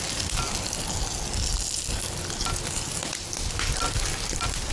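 Wood fire crackling, with a sharp pop about half a second in and a cluster of pops around three to four seconds in, over a steady hiss and sizzle from the fire and the cup of rice and water boiling on it.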